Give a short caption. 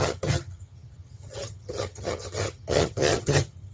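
A paste brush rubbing and scraping in quick short strokes, stirring and loading flour paste (engrudo) in a plastic tub and spreading it on paper. The strokes come in runs.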